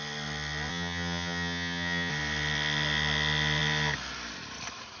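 Small 49cc two-stroke pocket-bike engine running at a steady, high speed, growing a little louder as the bike approaches, then cutting off suddenly about four seconds in.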